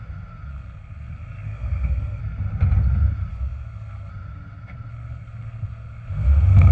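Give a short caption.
Jeep TJ engine rumbling and revving in surges as the Jeep climbs over rock ledges.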